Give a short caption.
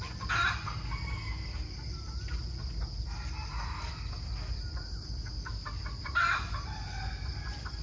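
Chickens calling.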